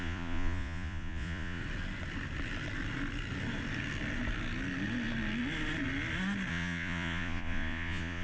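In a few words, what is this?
dirt bike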